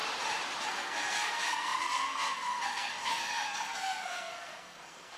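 Train wheels squealing on the rails: a high metallic screech that rises in pitch and then slides down over about three seconds, over the rumble of rolling railway cars. It fades near the end.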